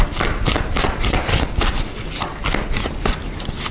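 A deck of tarot cards being shuffled by hand: an irregular run of quick card slaps and flicks.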